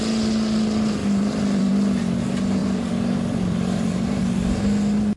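Chevrolet Silverado pickup's Duramax V8 turbodiesel running hard and steady under heavy load as it drags a weight-transfer pulling sled, its note dropping slightly in pitch twice as the sled bears down. The sound cuts off suddenly near the end.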